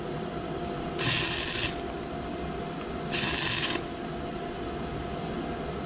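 Stick-welding arc crackling in two short bursts, each about half a second long, about a second and a half and three and a half seconds in, as the rod is touched to the thin steel pipe of a lawnmower handle, with a steady faint hum underneath.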